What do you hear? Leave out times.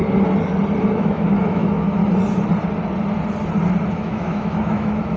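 Copenhagen Metro train running through a tunnel, heard from inside the car: a steady rumble with a low motor hum that slowly gets quieter.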